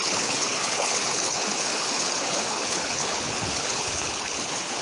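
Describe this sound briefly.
Seawater washing and trickling through channels between shoreline rocks: a steady rush of flowing water.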